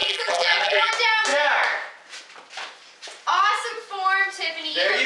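Young women's high-pitched voices calling out without clear words, in two loud spells, mixed with a run of sharp hand claps.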